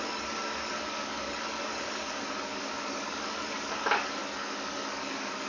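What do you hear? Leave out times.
Kenwood Chef XL stand mixer whisking eggs and sugar at speed in its steel bowl: a steady motor whine.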